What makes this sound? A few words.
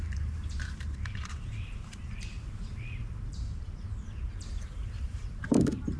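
fish splash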